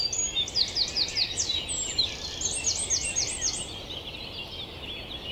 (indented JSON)
{
  "title": "Unnamed Road, Neuenburg am Rhein, Deutschland - Vogelkonzert",
  "date": "2019-05-07 04:16:00",
  "description": "Morgendliches Vogelstimmenkonzert am Rhein",
  "latitude": "47.89",
  "longitude": "7.57",
  "altitude": "203",
  "timezone": "Europe/Berlin"
}